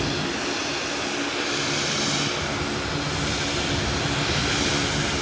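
Floatplane engine and propeller running steadily as the plane taxis on the water.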